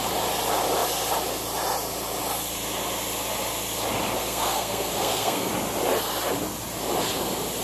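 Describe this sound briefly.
Pressure washer spray hitting a zero-turn mower to rinse off cleaning foam, a loud steady hiss over a low running hum.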